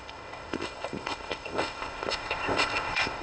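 A man chewing a mouthful of juicy tomato close to a clip-on microphone: irregular sharp mouth clicks and smacks, the loudest near the end.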